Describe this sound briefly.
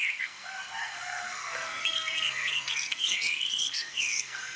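Orange-headed thrushes singing: a loud, dense stream of rapid, varied whistled phrases, sweeps and twitters, with several birds' songs overlapping and only brief breaks.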